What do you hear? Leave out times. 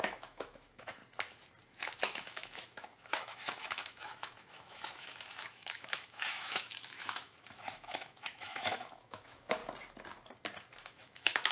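Thick trading cards being slid off a stack and shuffled through by hand: an irregular run of papery scrapes, rustles and small clicks as card stock rubs against card stock.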